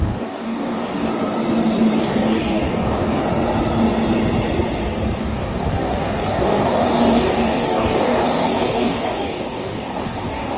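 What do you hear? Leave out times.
An InterCity train double-headed by a MÁV class 630 'Gigant' and a class 433 'Szili' electric locomotive, running along the track with a continuous rumble of wheels on rails and shifting electric drive tones.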